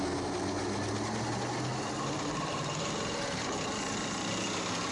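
Leclerc main battle tank driving past, its engine and tracks making a loud, steady mechanical noise.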